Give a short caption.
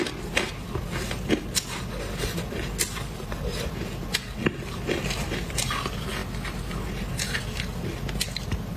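Close-miked crunching of packed frost and shaved ice being bitten, chewed and crumbled by hand: a dense, irregular run of crisp crunches and crackles.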